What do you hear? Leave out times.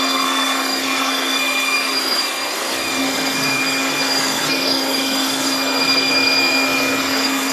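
DeWalt handheld electric blower running steadily, a rush of air with a constant high motor whine, blowing water out of a split air conditioner's freshly washed indoor coil.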